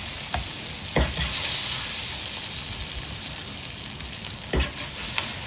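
A hot pan of sautéed peppers and zucchini sizzling steadily, with a few knocks of a plastic spoon as the vegetables are scooped out onto parchment paper.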